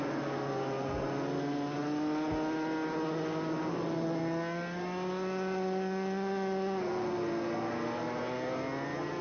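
250cc two-stroke road-racing motorcycle engine running at high revs, its note holding fairly steady with slight rises and falls. About six and a half seconds in, the note drops suddenly.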